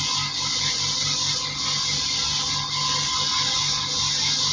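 Small air-compressor-type machine running with a steady hiss of escaping air over a low motor hum; the hiss dips briefly about once a second.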